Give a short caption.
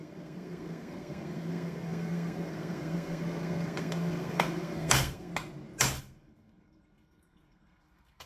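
Steady electrical machine hum with sharp metal clinks and taps as aluminum sheet parts are handled and fitted together.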